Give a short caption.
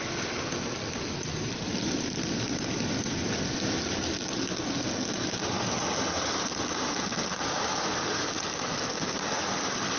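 N-gauge model train running on its track: wheels rattling with many small irregular clicks over the rail joints, with running noise underneath.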